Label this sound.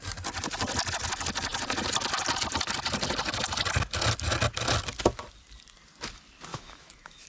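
hand saw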